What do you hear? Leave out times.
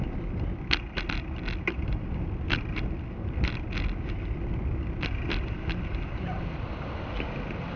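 Steady low rumble of a bicycle rolling along the road, with wind on the bike-mounted camera's microphone, and frequent short rattles and knocks as the bike goes over bumps. Cars queued alongside in slow traffic add to the rumble.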